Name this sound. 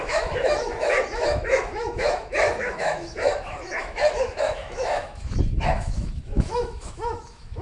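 dog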